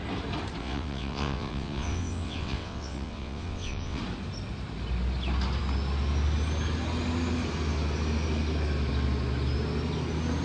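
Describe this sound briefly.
A garbage truck's diesel engine rumbling down the street, with scattered clanks and a few faint bird chirps.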